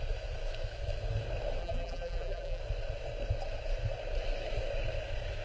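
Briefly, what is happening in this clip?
Muffled underwater ambience picked up by a GoPro Hero 4 Silver inside its waterproof housing: a steady, churning low rumble with a steady hum over it and a few faint clicks.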